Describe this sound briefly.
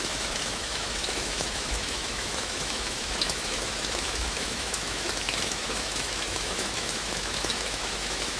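Steady rain falling through trees onto leaves, an even hiss of rainfall with single louder drips standing out now and then.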